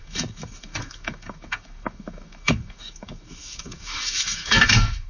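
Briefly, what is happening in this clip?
Hands working a test light probe into a plastic wiring connector under a truck's dash: scattered small clicks and rubbing of wires and plastic.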